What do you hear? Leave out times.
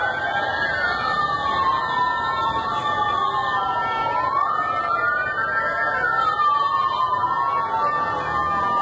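Several sirens on traffic-police motorcycles wailing together, with slow rising and falling pitch sweeps overlapping one another over crowd noise.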